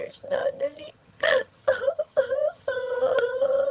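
A woman fake-crying: a run of short whimpering sobs, then a long held wailing note from about three seconds in. A single sharp click sounds near the end.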